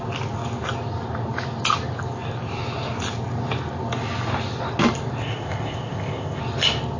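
Close-up eating sounds: a person chewing and smacking on meat eaten by hand, with sharp mouth clicks scattered through and one louder knock a little past halfway, over a steady low hum.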